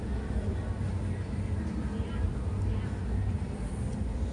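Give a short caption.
Busy street ambience: a steady low rumble with faint voices in the background.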